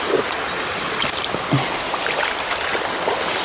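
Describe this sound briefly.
Shallow creek water running over stones, with several short splashes as a wading angler's feet and hand move through the water and lift a small brown trout out.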